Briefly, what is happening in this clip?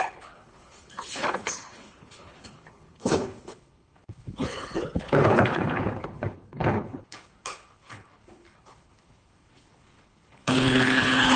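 Pallet-wood boards knocking and clattering as they are picked out of a pile.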